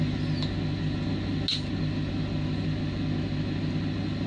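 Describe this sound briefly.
Water running from a tap into a sink.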